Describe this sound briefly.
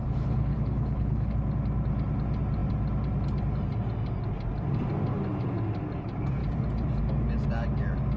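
Semi truck's diesel engine pulling a loaded rig uphill, heard from inside the cab as a steady low drone.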